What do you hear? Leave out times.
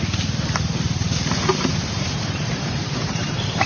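Steady outdoor background hiss with a constant high thin note and a few soft ticks; no clear event stands out.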